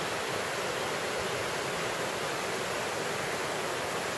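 Mountain creek cascading over rocks beneath a wooden footbridge, a steady, unbroken rush of white water. The creek is running high with snowmelt.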